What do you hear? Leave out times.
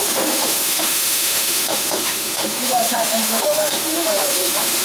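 Onions and sauce sizzling in a hot wok while a metal spatula stirs and scrapes through them, with a few sharp clanks of the spatula against the wok.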